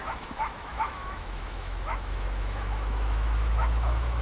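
Several short, high animal yips spread through, faint against a steady low rumble.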